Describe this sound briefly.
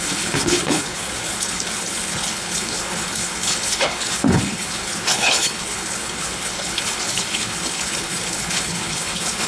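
Kitchen work: a run of sharp clinks and knocks of dishes and utensils.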